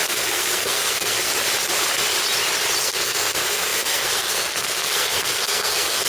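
Light rain falling on pond water and bankside plants: a faint, steady hiss with scattered ticks of single drops.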